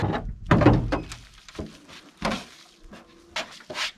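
Several thunks and knocks of car sheet metal being worked loose, a body panel coming off a junked car, the loudest about a second in.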